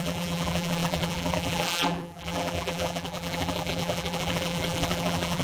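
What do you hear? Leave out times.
Nitro-burning drag racing engine running a pit warm-up, loud and steady.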